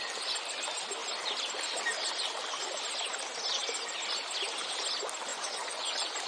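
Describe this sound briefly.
Songbirds chirping in quick bursts over a steady rushing hiss like flowing water.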